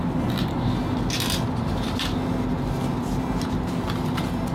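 Cardboard and plastic packaging being handled: light clicks and rustles as pieces are set down and picked up, the clearest about a second and a half and two seconds in, over a steady low hum.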